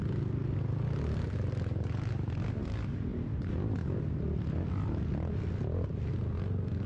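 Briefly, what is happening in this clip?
Racing ATV engines revving up and down as several quads pass in turn, the pitch rising and falling with the throttle.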